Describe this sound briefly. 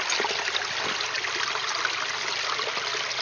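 Water running steadily through a beaver dam, with scattered splashes and cracks of sticks as branches are pulled out of the dam by hand.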